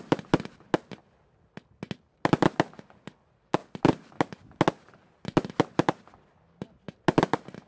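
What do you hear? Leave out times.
Aerial fireworks going off.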